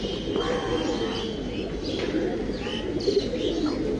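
Many domestic pigeons cooing together in a loft, a steady low cooing, with scattered short higher chirps over it.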